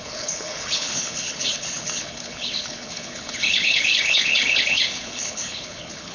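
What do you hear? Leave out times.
Small songbirds calling.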